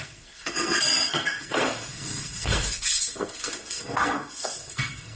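Kitchen dishes and cutlery clinking and knocking on a countertop: several separate sharp clinks and clatters as plates, bowls and jars are handled.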